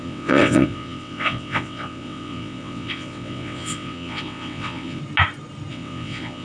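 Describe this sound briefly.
Soft wet squelching of chermoula-coated meat being rubbed and pressed by hand in a clay dish, over a faint steady hum. A few short sharp knocks.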